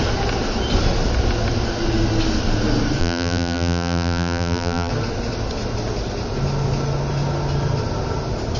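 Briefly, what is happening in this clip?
Running noise inside a Keihin-Tohoku Line E233 series electric train as it brakes into a station: a steady rumble of wheels on rail, with the motor whine falling in pitch as the train slows.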